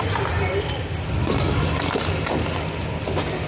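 Light metallic jingling and scattered clicks from a charm bracelet on the hand holding the phone, over a steady low hum of store ambience.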